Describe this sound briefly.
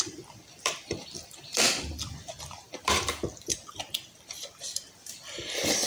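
A person eating instant noodles close to the microphone: chewing, with several sharp clicks of a metal spoon and fork against a plastic bowl.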